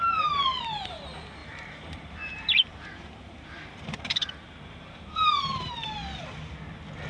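Budgerigars calling: two long falling whistles about five seconds apart, with a short sharp chirp and a few clicks between them.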